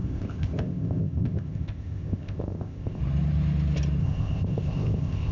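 Chevrolet K5 Blazer's engine running at low revs while the truck crawls over rocks. About two and a half seconds in it pulls harder and the drone becomes louder and steadier, with a few light clicks.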